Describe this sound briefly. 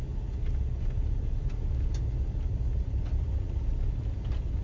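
Car driving on an unpaved dirt road: a steady low rumble of tyres and engine, with occasional clicks of loose stones.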